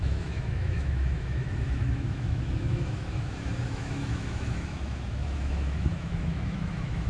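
Low, steady rumbling background noise.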